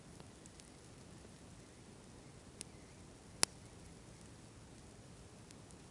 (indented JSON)
{
  "title": "Lithuania, Utena, little fireplace in the wood",
  "date": "2011-01-20 12:42:00",
  "description": "little campfire on the snow for my heathen heart",
  "latitude": "55.52",
  "longitude": "25.63",
  "timezone": "Europe/Vilnius"
}